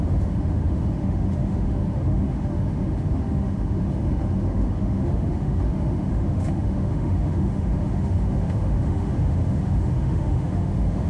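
Cabin noise inside a Southwest Airlines Boeing 737 taxiing: a steady low rumble of the jet engines and the wheels rolling on the taxiway, with one faint tick about halfway through.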